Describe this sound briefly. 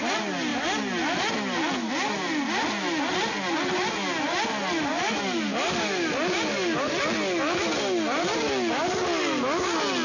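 Kawasaki Ninja ZX-14R and ZX-10R inline-four superbike engines revved hard while standing still. The pitch climbs and drops in quick, repeated throttle blips with no pause, and at times two engines overlap. The ZX-14R breathes through an aftermarket Brock's slip-on exhaust.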